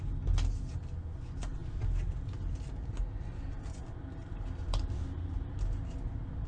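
Paper pieces handled and shifted on a tabletop: faint rustling with scattered light crinkles and ticks, several of them about a second apart.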